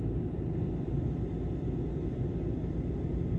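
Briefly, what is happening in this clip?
Steady cabin drone of a high-wing airliner in flight: engine and air noise, with a few faint steady tones over it and no change in level.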